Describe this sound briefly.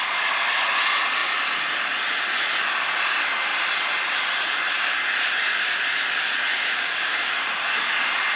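Electric heat gun blowing a steady stream of hot air, held over a freshly coated metal plate to cure liquid powder coat.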